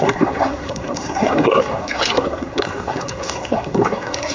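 Kayak paddle strokes on calm sea: the blades dipping and water trickling and dripping off them in small irregular splashes, the loudest about one and a half seconds in.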